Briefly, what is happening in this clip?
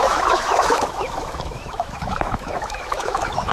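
Choppy lake water lapping and splashing in small waves, with a few sharper splashes, over a low rumble of wind on the microphone.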